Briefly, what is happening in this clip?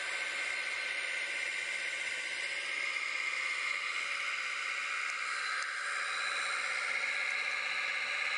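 RC model Schlüter 1250 VL tractor running, its Benedini sound module playing a diesel tractor engine through a small onboard speaker, mixed with the model's drive gearing.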